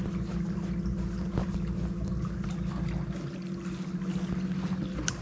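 Small boat's motor running with a steady hum, with a few sharp clicks near the end.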